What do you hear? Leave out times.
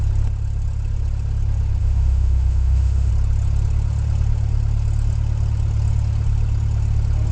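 Cessna 172's piston engine and propeller running steadily at low taxi power, a constant low drone heard from inside the cabin.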